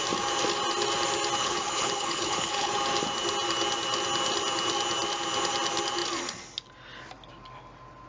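Electric mixer motor running with a steady whine as it beats cream cheese icing, then switched off suddenly about six seconds in.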